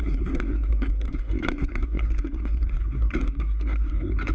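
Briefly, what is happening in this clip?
Mountain bike rolling over hard-packed snow and ice: a steady low rumble with frequent small rattling clicks.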